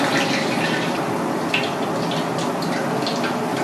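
Broth simmering in an aluminium saucepan on a gas burner: a steady bubbling with small scattered pops.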